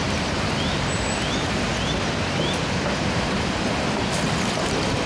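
Steady outdoor rushing noise with low buffeting, like wind on the microphone. A bird gives four short, rising chirps over about two seconds, starting about half a second in.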